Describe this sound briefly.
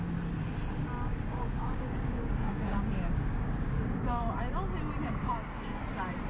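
Road noise inside a moving car, a steady low rumble, with people talking indistinctly over it.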